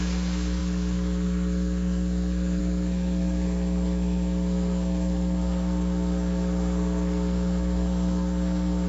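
Steady electrical hum with a stack of overtones, constant in pitch and level throughout, and nothing else heard over it.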